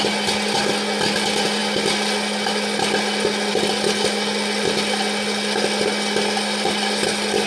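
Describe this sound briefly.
Electric hot-air popcorn popper running with a steady motor hum, while kernels pop and popped corn drops out of its chute into a wok in a stream of irregular small clicks.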